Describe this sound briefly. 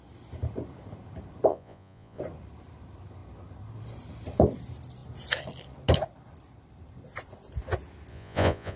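Fingernail picking and scraping at a peeling black plastic stripe on a car hood, with irregular clicks, crackles and short scrapes as small flakes of the plastic come away.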